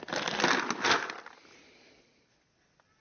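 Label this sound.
plastic bag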